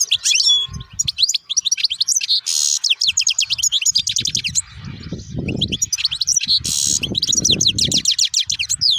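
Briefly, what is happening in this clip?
Caged European goldfinch singing: phrases of fast, high twittering and trills that repeat with short pauses between them. Low rumbling comes and goes underneath.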